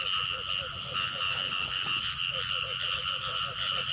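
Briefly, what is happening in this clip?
Night chorus of frogs calling together: a steady high trilling, with runs of lower, rapidly pulsed croaks that come and go.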